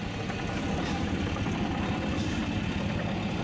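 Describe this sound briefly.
UH-1 Huey firefighting helicopter: loud, close turbine and rotor noise while it hovers with its Bambi Bucket dipping in the water.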